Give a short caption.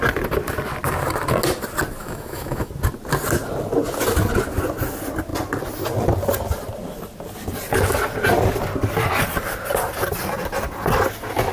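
Cardboard Loot Crate box being handled and folded by hand: irregular rustling and scraping of the cardboard, with a scatter of sharp taps and clicks as the flaps are bent and pushed into place.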